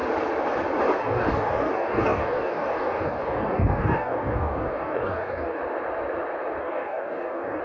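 Freight train's wagons rolling away, with a steady rumble and irregular knocks of wheels over rail joints, fading slowly as the train draws off.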